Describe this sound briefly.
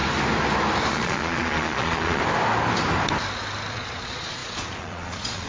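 BMX bike rolling over a concrete floor.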